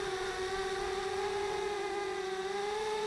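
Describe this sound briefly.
QAV250 racing quadcopter's brushless motors and propellers whining steadily, as picked up by its onboard camera.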